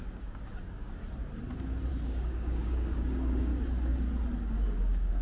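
Low engine rumble of a motor vehicle close by in the street, growing louder partway through and staying loud.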